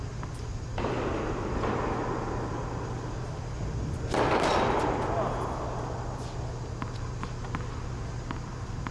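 A single sharp, loud tennis hit about halfway through, a ball struck hard, echoing in the indoor hall, with a few faint ticks around it.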